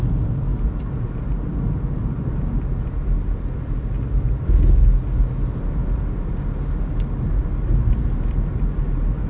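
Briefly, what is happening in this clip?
A Toyota Auris Hybrid driving, heard from inside the cabin: a steady low rumble of the car on the road.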